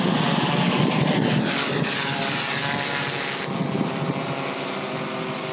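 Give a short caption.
Freefly ALTA Pro multirotor flying on seven of its motors.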